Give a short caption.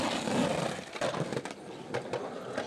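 Skateboard wheels rolling on a concrete skatepark surface, with scattered clacks and knocks from the board.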